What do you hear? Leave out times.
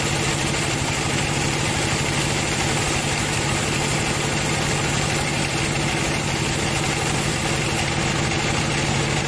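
Band sawmill running steadily, its band-saw blade ripping lengthwise through a log.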